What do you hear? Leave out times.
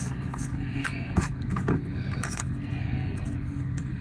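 Scattered light clicks and scrapes from a flexible putty knife and small tubes as polyester stone resin for patching marble is scooped onto cardboard and tinted gray.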